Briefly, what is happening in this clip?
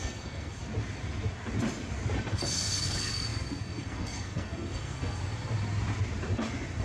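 A rake of LHB passenger coaches rolling past, their wheels rumbling and clattering steadily over rail joints.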